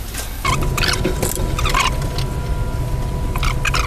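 Hands working on a mountain bike's handlebar and cables: scattered light clicks, rustles and short squeaky rubbing sounds.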